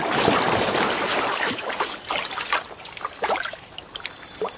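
Water splashing as a splash tetra flicks its body at the surface to throw water onto its eggs on an overhanging leaf. The splash comes in the first two seconds, followed by scattered drips and small plops of water falling back.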